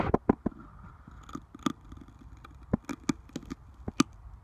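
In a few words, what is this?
knife on wood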